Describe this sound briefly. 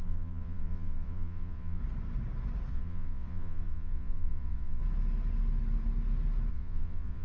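Car driving on a wet road in the rain, heard from inside the cabin: a steady low rumble of engine and tyres with a faint steady high whine.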